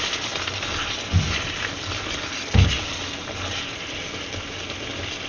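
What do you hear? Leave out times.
Squid, cabbage and carrots in red chili sauce sizzling in a stainless steel wok.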